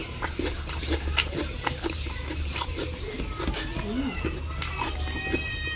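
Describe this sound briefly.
Close-up eating by hand: chewing and mouth smacks with many short sharp clicks, and fingers squelching rice through a taro flower and pork curry on a steel plate.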